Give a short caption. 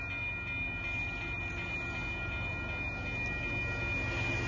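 Railroad crossing bell ringing in quick, even strokes with the gates down, while the low rumble of an approaching train grows steadily louder.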